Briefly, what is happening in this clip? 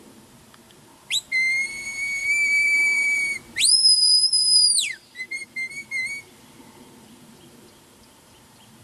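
Shepherd's whistle commands to a herding dog.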